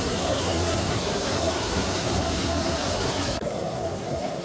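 A small waterfall in a rocky wadi stream, water rushing steadily over the rocks into a pool. The high hiss drops away sharply about three and a half seconds in.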